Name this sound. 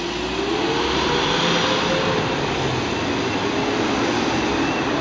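van engine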